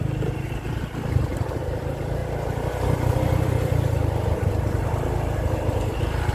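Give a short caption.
Motor scooter engine running as it carries riders along, with a heavy wind rumble on the microphone.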